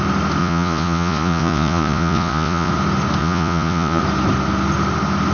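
Engine running steadily, a low even hum with a steady high whine over it.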